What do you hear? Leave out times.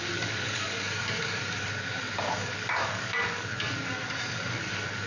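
Sliced lotus root sizzling in a wok as a spatula stirs and scrapes it around the pan.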